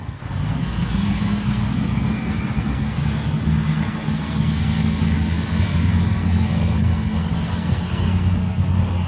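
Truck engine running with a steady low drone that comes in about half a second in and holds.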